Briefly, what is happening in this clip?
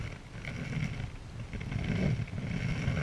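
Selway Fisher Wren canoe being paddled.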